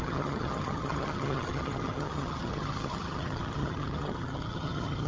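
A motorcycle running along a bumpy dirt trail: steady engine noise mixed with rushing wind on the microphone.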